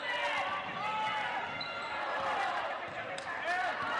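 A basketball being dribbled on a hardwood gym floor, with spectators' voices over it.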